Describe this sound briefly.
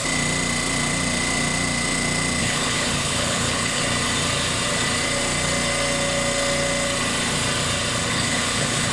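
Bench grinder motor running steadily with a constant hum and a faint high whine, its wheels spinning freely.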